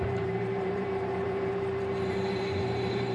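Metal lathe running with its chuck spinning, a steady hum from the motor and gearing. A thin high whine joins about two and a half seconds in as the tool starts taking a light cut on the steel bushing.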